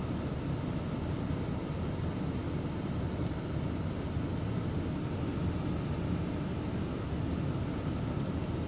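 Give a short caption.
Steady low rumble of a car in slow queued traffic, heard from inside the cabin.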